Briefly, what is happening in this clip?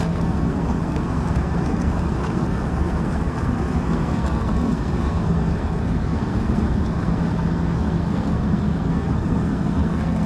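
Engine of a small passenger ferry boat passing on the river, a steady low drone holding one pitch, over a continuous hiss of moving water.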